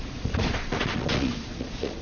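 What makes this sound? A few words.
knocks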